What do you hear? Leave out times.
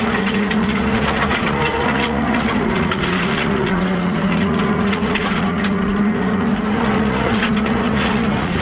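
Rally car engine heard from inside the cockpit, driven hard on a gravel special stage.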